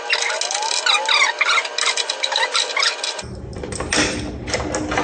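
Small metal clicks and taps as a metal clamp is fitted into a T-track and snugged by hand, left short of fully tight. There is a quick run of clicks for the first few seconds, then a few separate clicks about four seconds in.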